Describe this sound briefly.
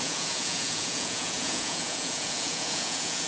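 Dry ice blasting gun firing a continuous loud hiss of compressed air and dry ice pellets against the car's underbody, stripping undercoating.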